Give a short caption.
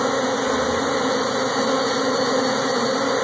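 Honey bees buzzing in a steady, even hum.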